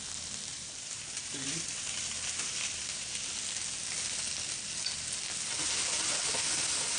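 Wood pigeon breasts sizzling skin side down in a hot frying pan: a steady hiss of frying fat that swells louder about five and a half seconds in.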